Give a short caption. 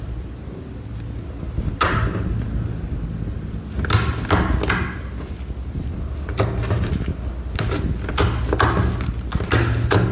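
White glitter slime being squished, poked and folded by hand, giving irregular sharp clicks and wet pops.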